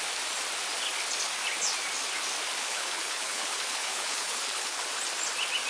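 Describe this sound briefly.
Shallow stream rushing over stones, a steady water rush.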